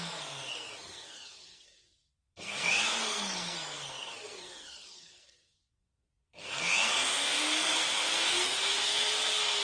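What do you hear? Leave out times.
Einhell TC-RO 1155 E 1100-watt plunge router, set to a reduced speed.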